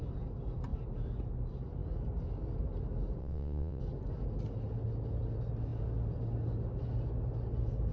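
Steady low rumble of a car's tyres and engine heard from inside the cabin while driving at road speed, with a low drone that grows stronger about four seconds in.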